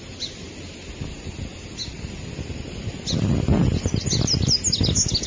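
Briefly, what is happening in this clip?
Open-field ambience: a bird chirps in two short flurries of quick high notes, over a steady hiss.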